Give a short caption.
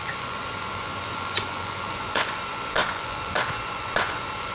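Hand hammer striking hot steel on a round block anvil to shape a spear head's blade, each blow with a bright metallic ring.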